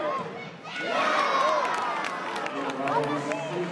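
Spectator crowd in an indoor football hall breaks into loud cheering and shouting about a second in, the reaction to a penalty kick in a shootout.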